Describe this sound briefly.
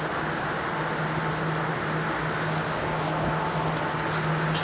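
Steady low hum of coating-lab machinery.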